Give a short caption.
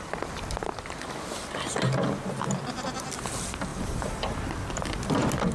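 Goats bleating at close range, with irregular clicks, knocks and rustles.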